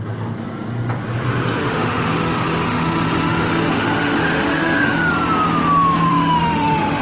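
Forklift engine running as it drives across the lot, over road traffic noise. A siren sounds over it, rising slowly in pitch until a little past halfway, then falling away toward the end.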